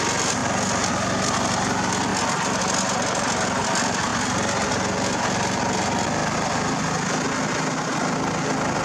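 Craftsman riding lawn mower's engine running steadily while the mower drives along in gear.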